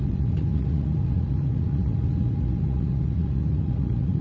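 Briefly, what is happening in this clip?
Boeing airliner's turbofan engines running, heard from inside the passenger cabin as a loud, steady rumble with a thin steady whine above it.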